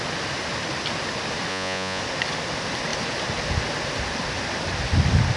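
Steady rushing of a shallow river flowing over rocks. Low rumbling wind buffets the microphone from about four and a half seconds in.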